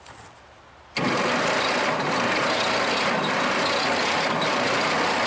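Chrysler industrial 218 flathead six cranked over by its starter for a compression test, starting about half a second in and running steadily. The cylinder reads just a little over 60 psi, too low to run, which the owner puts down to valves not seating.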